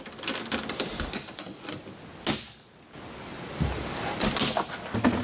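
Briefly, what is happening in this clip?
Small metal engine parts and a blast cabinet's door and latch being handled: scattered light clicks, knocks and clinks of metal on metal.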